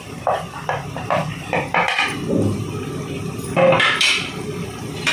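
Metal spoon clinking and tapping against a plate and the rim of a kadai as spice powder is scooped and sprinkled in: several light clicks in the first two seconds, two louder clinks about four seconds in, and one more near the end.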